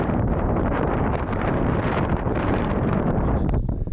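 Wind buffeting the microphone: a loud, steady rush of noise.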